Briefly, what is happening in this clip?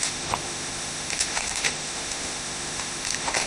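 Irregular sharp plastic clicks of red LEGO bricks being pushed one by one into a LEGO-built rifle magazine, over a steady background hiss.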